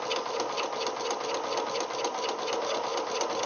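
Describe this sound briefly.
Pfaff sewing machine stitching through paper and card, running with a rapid, even stitch rhythm.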